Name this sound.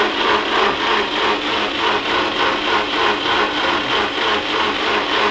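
blender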